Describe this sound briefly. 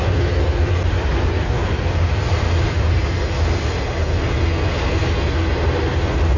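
Double-stack intermodal freight train rolling past, its well cars' wheels on the rails making a steady, even rumble.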